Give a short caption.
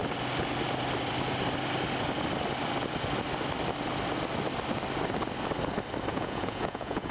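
2008 Harley-Davidson Fat Bob's Twin Cam 96 V-twin running steadily at road speed, mixed with a heavy rush of riding wind.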